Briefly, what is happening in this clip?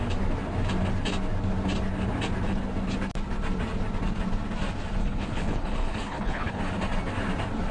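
Hino RK8 260 bus under way, its engine and road noise heard steadily inside the cabin. A horn sounds in short blasts.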